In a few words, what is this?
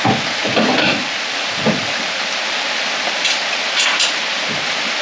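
car suspension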